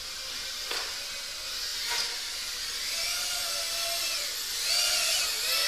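Several ducted micro FPV racing quadcopters (whoops) flying at once, their small motors whining with a pitch that rises and falls as the pilots throttle up and down. Two sharp ticks come about a half and one and a half seconds in.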